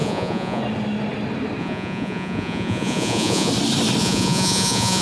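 Grain hopper cars of a freight train rolling past close by: a loud, steady rumble of steel wheels on the rails.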